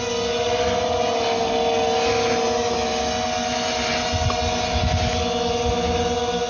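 Electric motor and propeller of a JJRC M02 RC plane whining at a steady pitch as it hangs nose-up in a hover. A few low bumps of wind on the microphone come midway.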